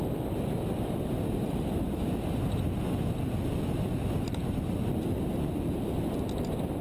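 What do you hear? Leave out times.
Wind rushing over the microphone of a camera mounted on a hang glider in flight.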